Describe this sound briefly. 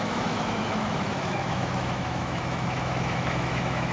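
Krone BiG M 420 self-propelled mower's V8 diesel running steadily under load while mowing.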